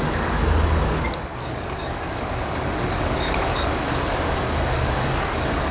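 Outdoor background: a steady low rumble that drops in level about a second in, with a few faint, short high chirps a second or two later.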